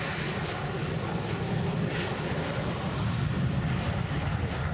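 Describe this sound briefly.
Airliner taking off: continuous, loud engine noise as the plane lifts off the runway and climbs away.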